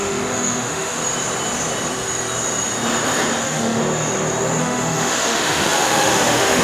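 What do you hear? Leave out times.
Antique carousel's machinery running with a steady mechanical rumble and a high whine.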